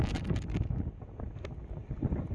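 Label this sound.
wind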